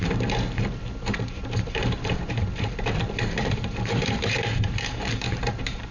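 Wrench tightening a bolt into the end of an aluminum rod: a run of quick, irregular metallic clicks.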